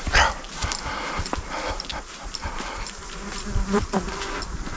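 Arabian stallion walking over grassy forest ground: soft, irregular hoof thuds, with a short buzzing hum about three and a half seconds in.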